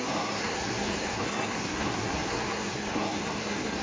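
Chevy 305 V8 engine of a wood-gas-fired pickup running steadily just after starting, a level rushing drone: the engine is trying to run on wood gas.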